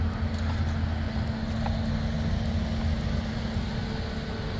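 Steady low rumble with a faint steady hum, typical of a vehicle engine idling close by.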